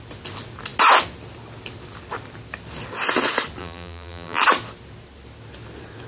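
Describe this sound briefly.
Spaghetti eating noises.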